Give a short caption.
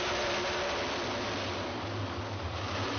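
Ford outlaw 4x4 pulling truck's engine running at full throttle under load as it drags the pulling sled.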